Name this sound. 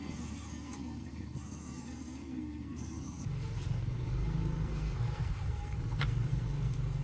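rumble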